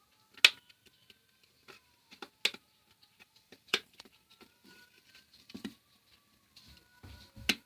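Sharp plastic clicks and small scrapes, irregular and about one every second or so, as a thin pry tool works around the edge of a Redmi 4A's back cover, unsnapping its plastic clips from the frame.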